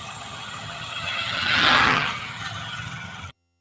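Motorbike ridden along a paved road: a low engine hum with tyre and wind noise, swelling to its loudest about two seconds in.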